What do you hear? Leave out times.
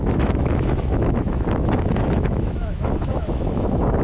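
Strong storm wind buffeting the camera microphone in loud, uneven gusts.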